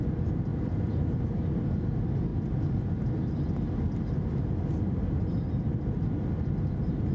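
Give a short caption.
Steady cabin noise inside an Airbus A319-114 airliner on approach, a constant low rumble of airflow and its CFM56 engines with a faint steady hum.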